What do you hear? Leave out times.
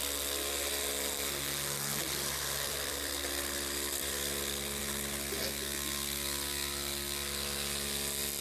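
Loudspeaker driver with oobleck on its cling-film-covered cone, driven with a steady low tone that comes out as a buzzing hum.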